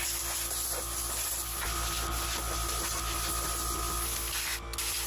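Compressed air blowing from an air-hose nozzle, a steady hiss as dust is blown off an old snowmobile.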